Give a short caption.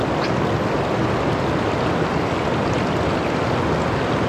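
River water rushing steadily, a continuous even wash of flowing water.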